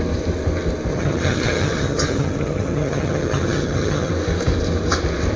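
A steady low rumbling drone from the soundtrack of an eerie video playing on a laptop, with a couple of faint ticks over it.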